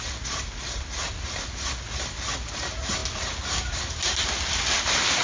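Pruning saw on a long bamboo pole cutting a mango branch overhead, in rasping strokes about two or three a second. About four seconds in there is a sharp crack, then a loud rush of leaves as the cut branch breaks away and drops.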